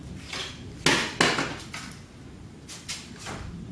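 A Fluke 28-II multimeter knocked off a bench hits the concrete floor: two sharp knocks about a second in, a third of a second apart, as it lands and bounces. A few lighter knocks follow as it is handled.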